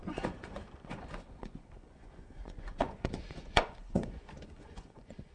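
Plastic back panel of a Samsung refrigerator's fresh-food compartment being pushed into place by hand: an irregular series of knocks and clicks as it snaps in, the sharpest a few seconds in.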